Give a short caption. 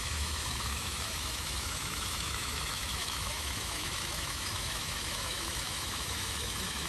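Steady outdoor city ambience: a continuous hiss over a low rumble, with no single event standing out.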